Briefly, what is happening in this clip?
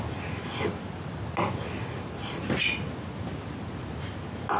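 Kitchen knife chopping boiled eggs on a wooden cutting board, the blade knocking on the wood.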